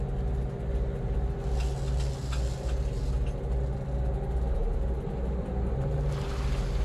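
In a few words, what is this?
boat engine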